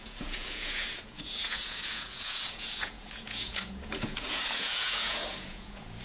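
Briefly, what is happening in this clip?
Cardboard record jacket and paper insert being handled and slid across a wooden tabletop: several rustling, sliding swishes of paper, with light taps and knocks in between.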